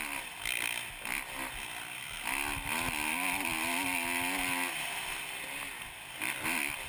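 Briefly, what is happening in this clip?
Kawasaki KX450 single-cylinder four-stroke motocross bike ridden hard, the engine revving up and dropping back again and again as it is shifted through the gears.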